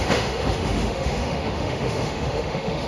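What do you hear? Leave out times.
Train running on the rails.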